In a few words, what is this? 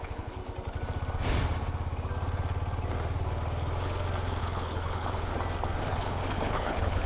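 motorcycle engine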